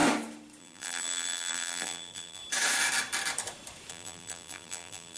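Black & Decker Toast-R-Oven door shutting with a metallic clunk, then its mechanical timer dial being wound with a rasping whir, after which the timer ticks steadily at about three ticks a second.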